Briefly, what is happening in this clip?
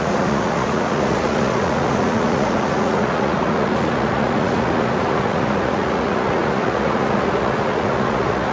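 R42 subway train pulling into the station and braking to a stop: a loud, steady rumble of wheels on rail.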